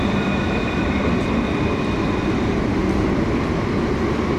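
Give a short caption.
An Alstom Citadis low-floor tram running past on curved street track: a low rumble of wheels and running gear with high, steady wheel-squeal tones.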